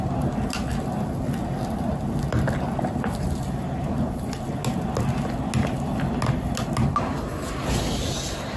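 Metal spoon clinking lightly against a glass while stirring whipped dalgona coffee foam into milk, about nine separate clicks at uneven intervals, over near silence.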